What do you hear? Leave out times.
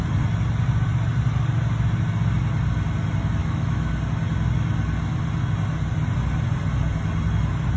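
A vehicle engine running steadily with a low, even hum.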